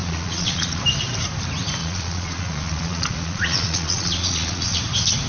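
Outdoor forest ambience: scattered short, high bird chirps and ticks over a steady low rumble, with a brief rising chirp about three and a half seconds in.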